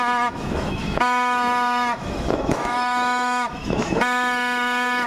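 A horn sounding in repeated long blasts, about one second each with short gaps between, on one buzzy note that sags slightly in pitch as each blast ends.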